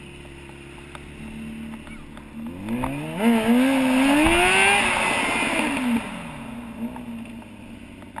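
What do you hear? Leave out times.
Stunt motorcycle's engine heard close up from the rider's onboard camera, running at low revs for most of the time.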